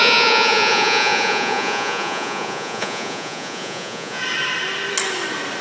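A bell struck as the host is raised at the consecration, its ringing tone fading over about two seconds, then struck again more softly about four seconds in.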